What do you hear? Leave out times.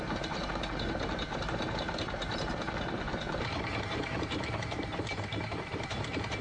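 Electric anchor windlass hauling in the anchor chain: a steady mechanical run with a rapid clatter of chain links over the gypsy.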